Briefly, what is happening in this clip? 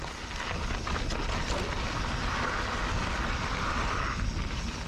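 Mountain bike ridden over a dirt trail: tyres rolling on dirt and the bike rattling over bumps, with wind buffeting the microphone.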